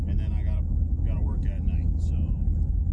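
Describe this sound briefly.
Steady low rumble of a car's road and engine noise heard inside the cabin, with a few short bits of a man's voice.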